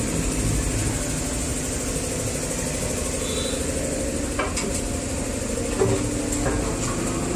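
HH-504 five-function automatic edge banding machine running, a steady motor hum with a constant hiss, and a few light clicks in the second half.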